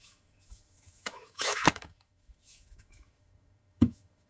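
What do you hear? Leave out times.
Handling noise from plush toys and a tablet being moved about: scattered rustles and scrapes.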